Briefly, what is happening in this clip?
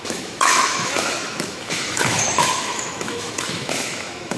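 Pickleball paddles hitting a plastic ball back and forth in a doubles rally: a string of sharp knocks.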